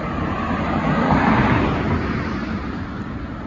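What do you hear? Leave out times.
A road vehicle driving past.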